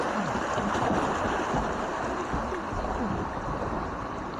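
Fast, high river water rushing steadily around a kayak.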